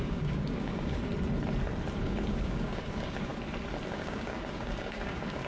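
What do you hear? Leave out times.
Rain ambience.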